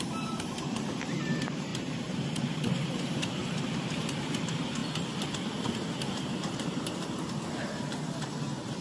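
A 7¼ in gauge miniature steam train, a small tank locomotive hauling a long string of goods wagons, running past with a steady rumble and a scatter of sharp clicks from the wheels and track. The sound drops off suddenly just before the end.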